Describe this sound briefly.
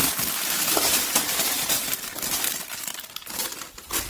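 Plastic candy packaging crinkling as it is handled and packed into a gift box, in irregular bursts with short pauses.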